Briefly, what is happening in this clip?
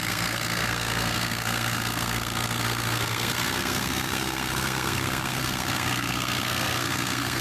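Light plane's engine and propeller running as an American Legend J-3 Cub on amphibious floats taxis on grass.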